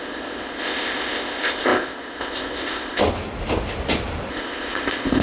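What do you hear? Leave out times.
Scattered knocks and clicks.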